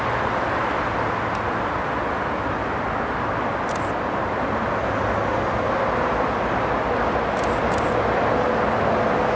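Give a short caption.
Container freight train rolling past: a steady rush of wheels on rails, with a few faint high clicks.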